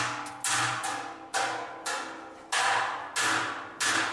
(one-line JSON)
{"title": "Sounds of unknown professions, coppersmith", "date": "2010-10-22 17:37:00", "description": "Professions only existing in the backyards of Istanbuls smallest streets, we hear, the coppersmith, thinning the metal of a giant kettle.", "latitude": "41.02", "longitude": "28.97", "altitude": "12", "timezone": "Europe/Istanbul"}